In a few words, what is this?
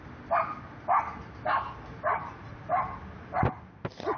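dog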